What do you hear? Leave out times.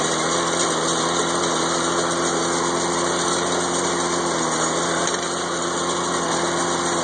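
International Harvester 656 tractor engine running steadily at working speed, driving a New Holland 315 square baler with a bale thrower through windrowed hay.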